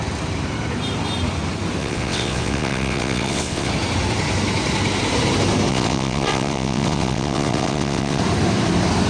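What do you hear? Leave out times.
City traffic heard from a moving motorcycle: the bike's engine and wind noise run steadily while other vehicles' horns toot briefly several times.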